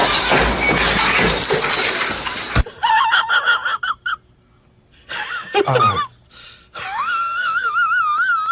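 A long clattering crash as a cat tumbles off a cluttered desk and knocks things over, cut off sharply about two and a half seconds in. Then several high, wavering cries follow, one of them sliding steeply down in pitch.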